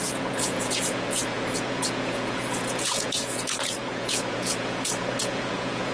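A deck of tarot cards being shuffled and handled by hand: scattered, irregular soft clicks and flicks of card stock, a little stronger about halfway through.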